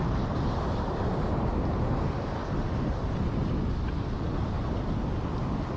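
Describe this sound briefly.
Steady wind noise on the microphone over waves splashing against the jetty rocks.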